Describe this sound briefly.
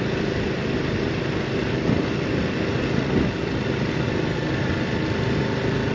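Honda Super Cub 110 Pro's small single-cylinder four-stroke engine running at an even, unchanging pitch while riding.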